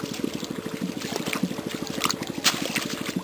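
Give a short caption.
Feet splashing and sloshing through shallow muddy water, in irregular strokes, over a steady fast low pulsing.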